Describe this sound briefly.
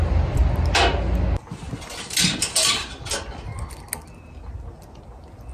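Low rumble of the phone being handled.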